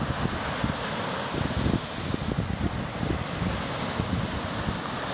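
Baltic Sea surf washing onto a sandy beach, with wind buffeting the microphone in uneven low rumbles.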